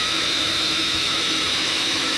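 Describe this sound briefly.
Sugarcane peeling machine running steadily, its scraping head working on a cane stalk fed through it. The sound is a loud, even rushing whirr with a high steady whine over it.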